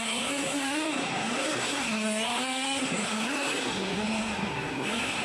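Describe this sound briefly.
Kyosho FW05R nitro RC car's small glow engine running hard, its revs rising and falling over and over as the throttle is worked through drifts.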